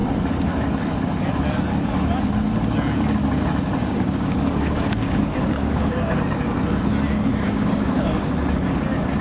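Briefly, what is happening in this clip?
A car engine running with a steady low drone.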